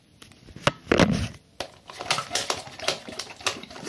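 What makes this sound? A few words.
water pistol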